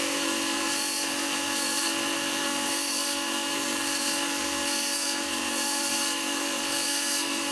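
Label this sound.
rotary tool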